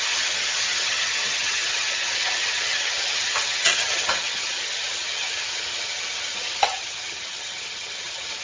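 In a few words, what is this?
sizzling rice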